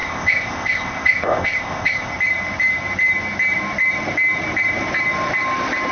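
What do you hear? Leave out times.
Danish IC3 Flexliner diesel multiple unit passing close by at speed, a dense rush of wheels and running gear as the cars go past.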